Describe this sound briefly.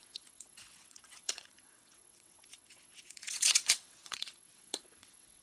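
Crinkling and rustling of a plastic lollipop wrapper: scattered crackles.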